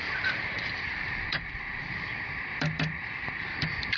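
Sharp taps on a bleached animal skull, a hand knocking on the dry bone. There is a single tap, then two close together, then a quick run of taps near the end.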